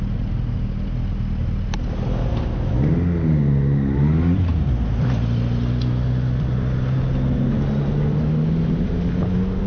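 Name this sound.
traffic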